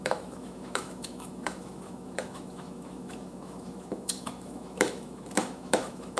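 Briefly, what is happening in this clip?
Chewing crunchy raw chopped salad.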